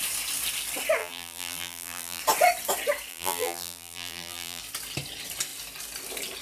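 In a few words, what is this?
frying fish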